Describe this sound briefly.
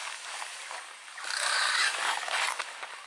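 A bird-call speaker playing a lure of green pigeon (punai) calls.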